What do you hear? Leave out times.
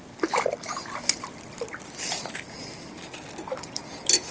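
Hooked herabuna (Japanese crucian carp) splashing at the water's surface as it is played in to the landing net.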